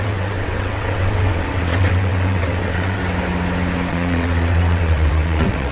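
A steady low mechanical hum, cut off by a sharp click near the end.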